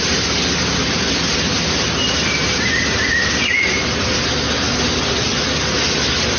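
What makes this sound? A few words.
bird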